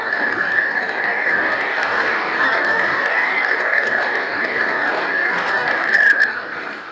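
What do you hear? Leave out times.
A mountain bike rattling down a gravel trail, with tyre and wind noise and scattered clacks over bumps.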